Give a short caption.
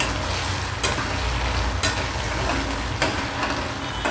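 Red chilli and garlic paste sizzling as it fries in hot oil in a stainless steel kadhai, with a steel spatula scraping and clicking against the pan now and then as it is stirred.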